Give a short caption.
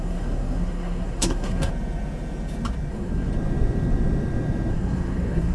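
Car cabin noise picked up by a dashcam.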